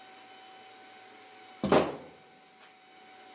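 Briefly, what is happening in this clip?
Two sharp knocks of tools or parts handled on a wooden workbench.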